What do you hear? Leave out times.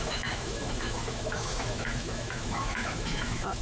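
Kitchen work at a counter: scattered light clinks and knocks of utensils and pots over a steady hiss.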